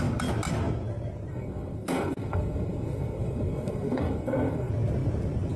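Three quick sharp clicks, then a single louder knock about two seconds in, with a couple of fainter clicks later: hard objects being handled and knocked together, over a low steady hum.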